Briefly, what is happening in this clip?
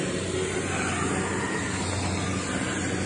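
Steady hissing noise with a faint low hum beneath it.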